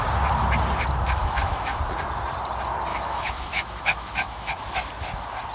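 Two small fluffy dogs playing on grass, making a run of short quick sounds, a few each second, that come thicker in the second half, over a low rumble.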